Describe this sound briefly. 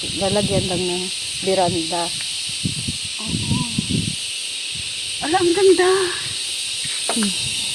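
Steady high-pitched buzz of insects, with voices talking now and then and a few short, high-pitched calls.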